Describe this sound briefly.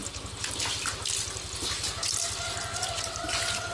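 Water running from a tap and splashing, with scattered drips and a steady low hum underneath.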